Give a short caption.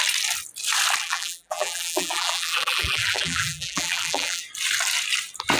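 Hands kneading a wet raw minced-beef kebab mixture with a freshly added egg.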